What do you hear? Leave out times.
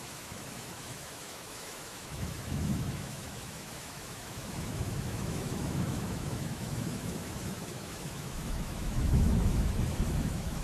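Rain falling steadily, with low rolls of thunder swelling and fading several times.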